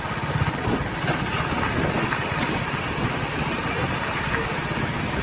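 Hero Splendor's small single-cylinder four-stroke engine running steadily under way, its fast low exhaust pulses mixed with wind buffeting the microphone.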